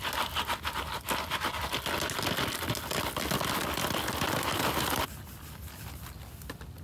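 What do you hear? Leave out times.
Jiffy Pop foil popcorn pan being shaken over a campfire: a dense run of rattles and clicks that grows busier.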